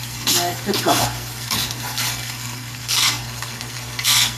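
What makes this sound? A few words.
wok stirring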